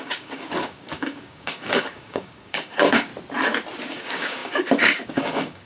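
Cardboard parcel heavily sealed with sellotape being worked open by hand: irregular scraping, tearing and crinkling of tape and cardboard, with scattered sharp clicks.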